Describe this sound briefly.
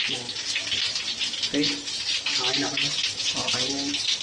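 Water running steadily from a shower supplied by a newly installed instant electric water heater on its test run, a continuous hiss, with faint voices underneath.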